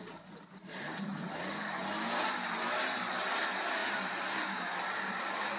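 Modified UAZ 4x4's engine revving hard under load as it claws up a steep mud bank, the tyres churning in the mud. The engine eases briefly, then runs loud and sustained from about half a second in.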